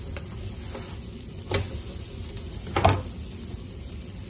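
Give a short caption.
Pupusas sizzling on a hot flat griddle, with a few short knocks and scrapes of a spatula.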